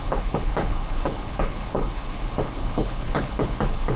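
Dry-erase marker tapping and stroking on a whiteboard as letters and bonds are written: a faint series of short, irregular ticks, about eleven in four seconds.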